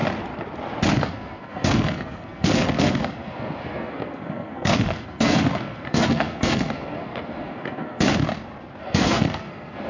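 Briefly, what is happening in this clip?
A heap of cohetes (Mexican firework rockets) going off together.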